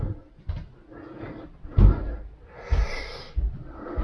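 Footsteps on a wooden floor and handling knocks: a string of dull thumps spaced irregularly, with a short rustle about three seconds in.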